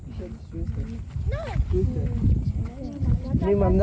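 Dogs growling and whining, with people's voices in the background.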